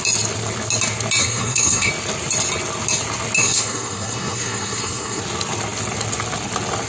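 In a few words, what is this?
spoon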